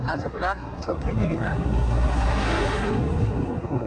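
A motor vehicle passing close on the road: a rush of road and engine noise swells to a peak a little past halfway and then eases off, mixed with wind on the microphone. A man speaks briefly at the start.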